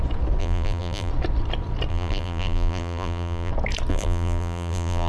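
Close-miked eating sounds: a person biting and chewing a starch sausage skewer, with wet mouth clicks and smacks throughout and a louder pair of bites about three and a half seconds in.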